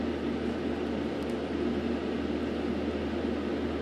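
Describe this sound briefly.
Steady background hum and hiss of a running machine.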